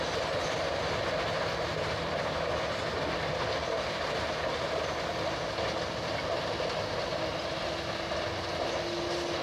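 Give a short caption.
Steady running noise of a moving vehicle heard from inside, a continuous rumble and rattle.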